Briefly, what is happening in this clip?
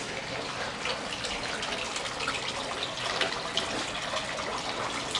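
Stone wall fountain with three spouts pouring water into its basin, a steady splashing.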